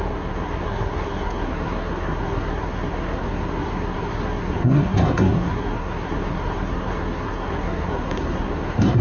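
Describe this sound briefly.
Tractor engine running steadily.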